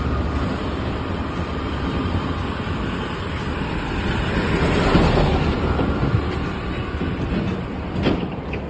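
Road traffic passing: a steady rumble and rush of a motor vehicle that swells about four and a half seconds in and then eases off.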